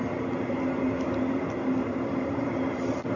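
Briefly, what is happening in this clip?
Steady machine hum with a low droning tone, holding level without change.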